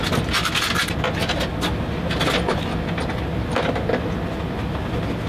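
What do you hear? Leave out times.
Steel bar clamps being handled and tightened on a glue-up: scattered light metallic clicks and rattles with a few short scrapes of metal against wood.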